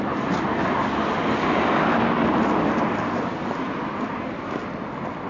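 A vehicle passing by: its noise swells to a peak about two seconds in, then fades away.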